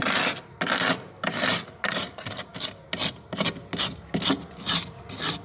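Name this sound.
spoon scraping ice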